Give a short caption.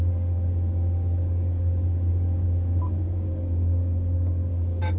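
A Cat 345 hydraulic excavator's diesel engine and hydraulics, heard from inside the cab, running with a steady low drone through a dig-and-load cycle.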